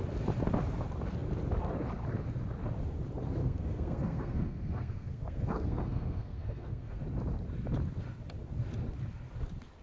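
Wind buffeting a body-mounted action camera's microphone while skiing downhill at speed, a loud steady rumble, with skis scraping and chattering over choppy, cut-up snow.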